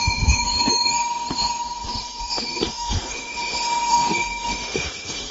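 Goat herd's bells ringing faintly: a steady ringing tone with scattered light clinks.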